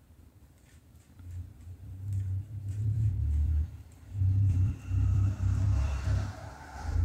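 A low, uneven rumble that swells and fades several times from about one and a half seconds in, over faint clicks of wooden knitting needles working a row.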